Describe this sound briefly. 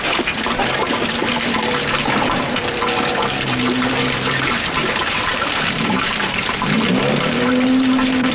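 Steady rushing, crackling water noise.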